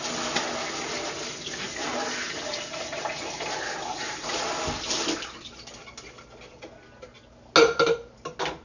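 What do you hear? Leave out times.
Kitchen tap running into a sink during washing-up, with occasional clinks of dishes.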